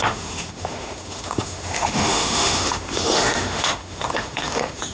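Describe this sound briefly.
Silica sand pouring in a stream out of the bottom opening of a sandblasting pot as the pot is emptied: a steady hiss with scattered clicks and taps.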